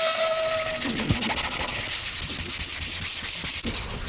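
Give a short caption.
An electric orbital sander runs on the fibreglass surfboard deck.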